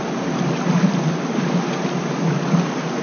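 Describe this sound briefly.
Shallow stream water rushing steadily over a cobble riffle around a canoe, with a few soft low thumps.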